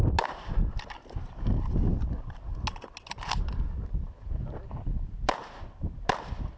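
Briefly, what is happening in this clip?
CZ SP-01 9mm pistol firing about seven shots at an uneven pace.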